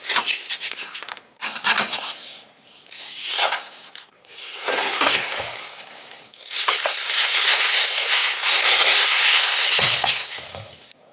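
Cardboard box flaps being pulled open in several short scraping, tearing bursts, then a clear plastic bag crinkling steadily as the wrapped waffle maker is unwrapped and lifted out, loudest a couple of seconds before the end.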